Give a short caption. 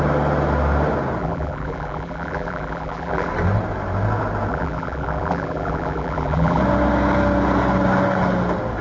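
Backhoe loader's engine running as the machine moves, its revs rising and falling several times.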